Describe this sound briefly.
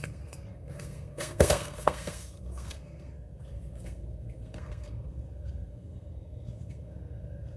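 Cardboard shipping box being handled and opened: rustling and scraping of cardboard.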